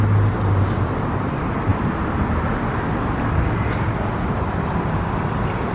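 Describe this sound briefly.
Steady drone of city traffic.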